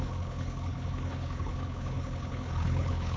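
Steady sound of a heavy vehicle engine idling, laid over the soundtrack as an effect. It swells slightly about two and a half seconds in.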